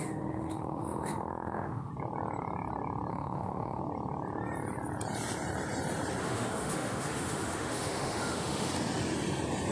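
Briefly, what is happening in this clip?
Steady rushing outdoor background noise.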